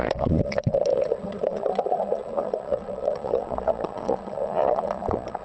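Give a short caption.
Muffled underwater sound through a diver's camera housing.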